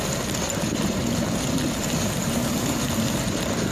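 Steady wind rush on the microphone of a phone carried on a moving bicycle, over a low, even rumble.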